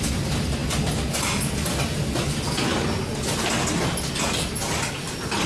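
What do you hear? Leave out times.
Irregular clunks and knocks over a low rumble inside an Aeroexpress train carriage.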